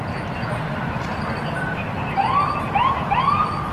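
An emergency vehicle's siren gives three short rising whoops, one after another, starting about two and a half seconds in, over a steady low rumble.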